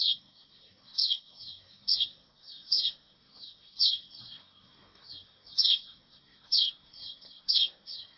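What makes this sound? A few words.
white-eye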